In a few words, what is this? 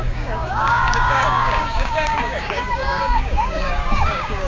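crowd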